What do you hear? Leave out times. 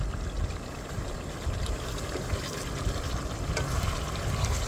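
Chicken curry gravy simmering in a pot on a gas stove, bubbling with faint small pops as it is cooked down, and stirred with a silicone spoon, over a steady low rumble.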